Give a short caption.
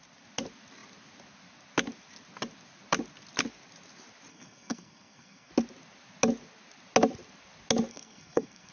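Chopping wood with a hand blade, an axe or kukri.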